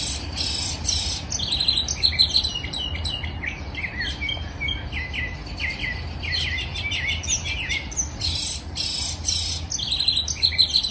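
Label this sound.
bird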